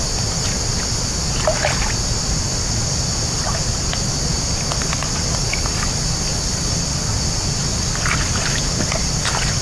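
Steady high-pitched chorus of insects, with a few faint rustles and light taps from someone handling a pole in the grass about one and a half seconds in and again near the end.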